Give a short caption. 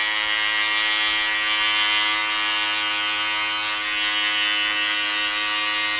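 Electric hair clipper running and cutting hair: a steady motor hum with a hiss from the blades that swells and fades as they pass through the hair.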